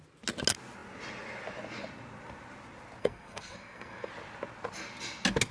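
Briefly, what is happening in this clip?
Irregular sharp clicks and clacks of hard plastic trim and a screwdriver as the steering column shroud is worked loose by hand.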